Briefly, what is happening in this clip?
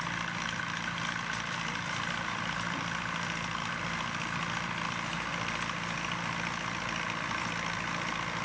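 Vintage Fiat Som 50 tractor engine running steadily under load while pulling a Stoll sugar-beet harvester, with the harvester's lifting and elevator machinery running along with it. The sound stays even throughout, with no change in engine speed.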